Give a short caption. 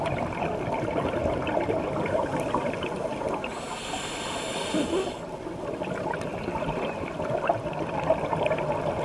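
Scuba diver breathing through a regulator, heard underwater.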